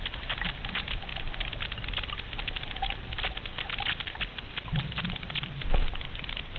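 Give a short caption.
Underwater crackle of many fine clicks picked up by a camera held in the sea.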